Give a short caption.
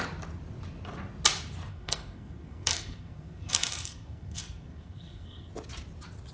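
Scattered light clicks and knocks of small screws, nuts and laser-cut wooden kit pieces being picked up and set down on a table during assembly, over a low steady hum. It starts after a moment of silence.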